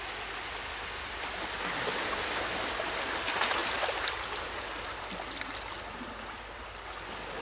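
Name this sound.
waves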